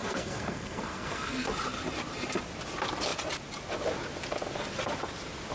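Light rustling and a few scattered sharp clicks of camping gear being handled: a cord tied to the rock wall above a bivy bag, with the bag's fabric moving.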